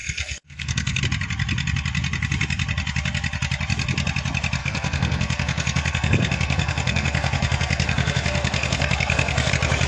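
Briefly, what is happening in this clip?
Massey Ferguson diesel tractor engine running steadily under load while pulling a tined cultivator through the soil.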